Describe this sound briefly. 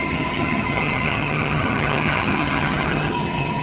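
Land Rover Range Rover P38's 4.6 V8 engine idling steadily just after starting, with a noise that the owner suspects may be a spun bearing but is not sure.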